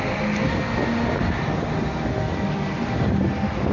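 City street noise: traffic rumble with wind buffeting the phone's microphone.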